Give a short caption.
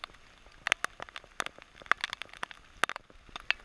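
Steady rain, with frequent irregular sharp taps of raindrops striking the camera close to the microphone.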